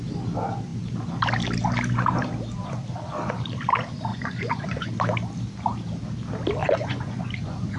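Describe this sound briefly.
Fish feeding at the surface of a pond.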